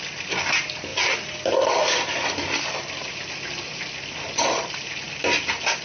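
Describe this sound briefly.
Steel spoon scraping and clinking against a metal cooking pot as thick cooked vegetable masala is scooped out, in short irregular strokes.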